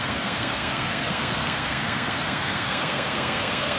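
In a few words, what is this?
waterfall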